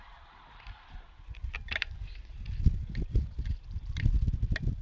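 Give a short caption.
Many sandhill cranes calling together in a steady chorus, with a heavy low rumble of wind buffeting the microphone.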